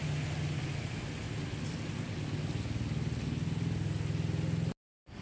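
Whole fish deep-frying in a wok of oil, sizzling and bubbling steadily over a constant low rumble. The sound cuts off suddenly about four and a half seconds in, giving way to quieter street noise.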